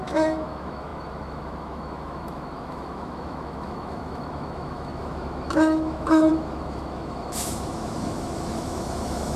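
A locomotive horn sounds short blasts at the start and two more about six seconds in, over the steady low rumble of a train. Two sharp hisses of air follow, one about halfway between and one near the end.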